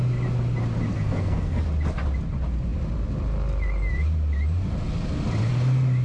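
Lada Niva engine running steadily. Its pitch drops about two seconds in and rises back up about three seconds later as the revs fall and pick up again.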